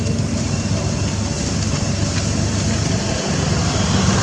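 Steady low mechanical rumble with a faint even hiss over it.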